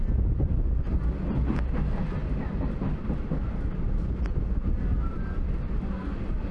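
Hyderabad MMTS suburban electric train running along the track, heard from inside the coach: a loud, steady rumble with a few sharp clicks from the wheels.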